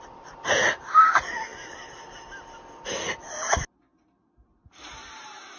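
Cat hissing in two short, harsh bursts about two seconds apart, with a brief squeak between them.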